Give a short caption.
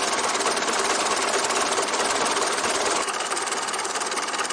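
1904 Panhard et Levassor's 3800cc four-cylinder engine running steadily at a standstill, heard close up in the engine bay. Its loudness steps up and down a few times.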